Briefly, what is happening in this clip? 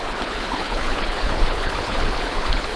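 A bush stream running over rocks: a steady rush of water.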